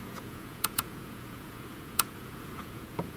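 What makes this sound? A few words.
plastic connector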